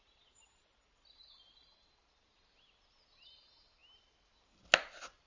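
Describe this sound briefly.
Kitchen knife chopping kiwi fruit on a bamboo cutting board.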